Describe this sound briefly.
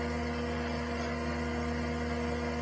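Tracked skid steer's engine running steadily under load, driving the hydraulics of a Fecon Stumpex auger stump grinder as it bores slowly into a stump.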